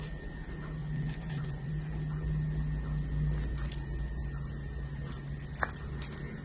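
Small bell on a cat wand toy jingling in short, irregular bursts as it is batted about.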